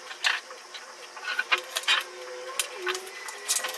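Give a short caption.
Irregular light clicks, taps and paper rustles from handwork at a table. A hot glue gun is picked up and set down on newspaper, and small dried clay stars are handled and pressed onto a cord.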